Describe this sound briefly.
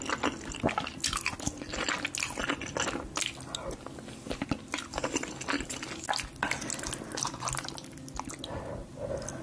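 Close-miked ASMR eating of cheesy lasagna: continuous chewing and mouth sounds, broken by many short, sharp clicks.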